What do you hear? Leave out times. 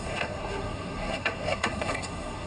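Scattered sharp metallic clicks and taps, about eight of them, as a button head bolt and a T-handle hex key are handled against a metal bash plate, over a low steady background hum.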